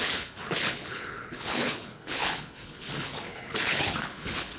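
Footsteps on a wet, muddy cave floor strewn with loose stones: about ten short steps at an uneven walking pace.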